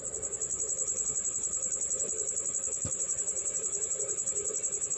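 A high-pitched insect trill, pulsing rapidly and evenly without a break, with one faint click about three seconds in.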